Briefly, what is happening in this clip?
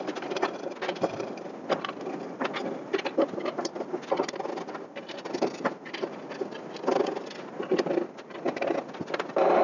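Small metal clicks, clinks and taps of screws, parts and tools being handled while the frame of a CNC 3018 mini milling machine is put together, scattered and irregular.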